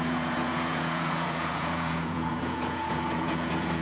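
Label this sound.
tractor engine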